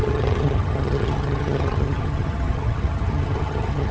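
Steady low hum with faint background noise and no speech, broken once by a soft low thump about two-thirds of a second in.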